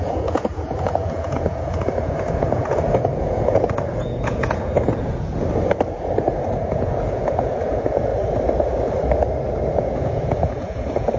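Skateboard wheels rolling over rough concrete: a steady rumble and rattle, with scattered clicks and knocks as the board is pushed, carved and ridden along.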